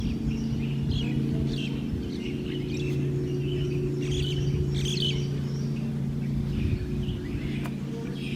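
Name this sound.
birds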